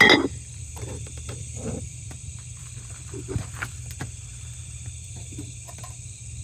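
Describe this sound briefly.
Insects chirring steadily outdoors, with a low hum underneath.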